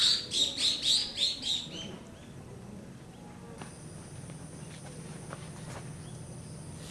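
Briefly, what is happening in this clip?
Birdsong outdoors.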